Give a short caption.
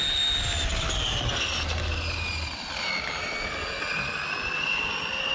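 Scratch-built radio-controlled oval car running laps.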